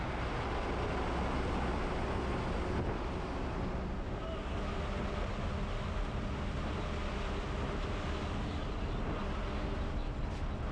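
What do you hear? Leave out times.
Engine and road noise of a moving bus heard from inside its cabin.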